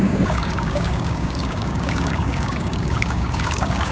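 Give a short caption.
River water running over a shallow riffle close by, a steady rushing and babbling with many small splashes and one sharper splash later on.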